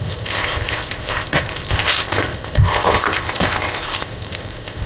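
Wooden spoon stirring and folding a thick, wet mixture of minced fish, coconut milk, egg and red curry paste in a plastic bowl. It makes irregular squelches and sharp little clicks.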